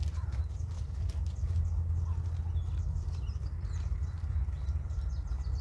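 Hooves of a ridden horse falling on the arena surface, under a steady low rumble that is the loudest sound.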